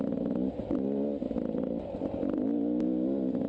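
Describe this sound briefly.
Beta 300 RR two-stroke single-cylinder dirt bike engine riding a rough trail, its pitch rising and falling over and over as the throttle is worked. Scattered knocks and clatter from the bike running over bumps.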